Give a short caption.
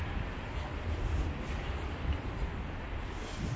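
Wind buffeting the camera's microphone, an uneven low rumble that rises and falls throughout, over faint outdoor city ambience.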